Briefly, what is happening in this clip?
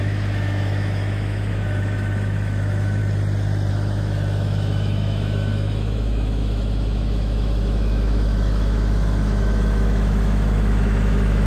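John Deere 3025E compact tractor's three-cylinder diesel engine running steadily.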